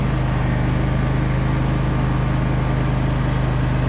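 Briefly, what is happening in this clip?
Simplicity 16 hp lawn tractor engine running steadily at a constant pitch under load as the tractor pulls a log along a trail.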